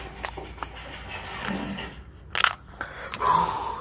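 Handling noise of a phone moving against clothing: rustling with scattered small clicks and knocks, and a short burst of noise about two and a half seconds in.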